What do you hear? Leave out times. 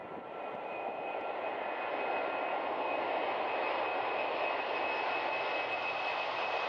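Airbus A300-600F twin-turbofan freighter at takeoff thrust, rolling, lifting off and climbing past.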